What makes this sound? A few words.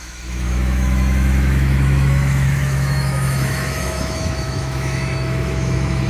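EV charger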